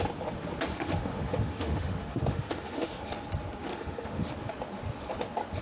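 Hands kneading soft spinach chapati dough in a stainless steel bowl: irregular pressing and rubbing, with a few sharp knocks now and then.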